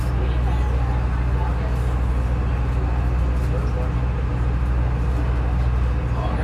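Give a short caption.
Sightseeing tour boat's engine running steadily: a loud, even low hum, with passengers' chatter faintly behind it.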